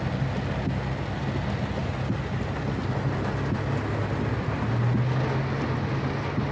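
Inside a car moving through a flooded street in heavy rain: the engine runs with a steady low hum under the noise of rain and water on the car. A short knock comes about every second and a half.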